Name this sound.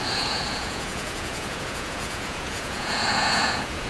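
breathing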